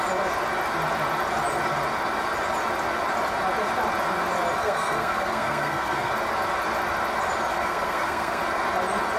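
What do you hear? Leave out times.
Servis Quartz Plus washing machine filling with water for its first rinse: a steady rush of water through the inlet valve and detergent drawer, on low mains pressure.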